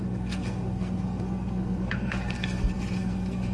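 A steady low hum, with a few faint crinkles and light ticks as a paper seasoning packet is shaken out over a plastic container.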